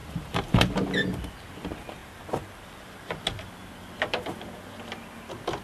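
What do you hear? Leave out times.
Sharp plastic clicks and snaps as a Jeep Cherokee XJ's roof drip-rail trim is pushed up off the gutter rail.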